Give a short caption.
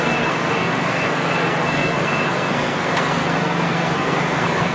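A vehicle's back-up alarm beeping at an even pace, high and thin, over a constant hiss of outdoor noise.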